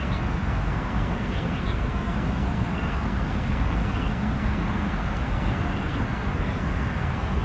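Steady low outdoor rumble, with a few short, high bird chirps scattered through it.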